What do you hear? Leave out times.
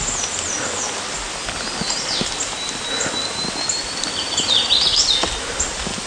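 Woodland songbird singing.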